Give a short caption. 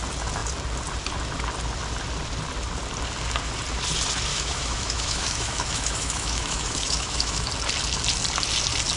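Flour-dredged chicken sizzling as it fries in hot melted shortening in a deep cast iron skillet.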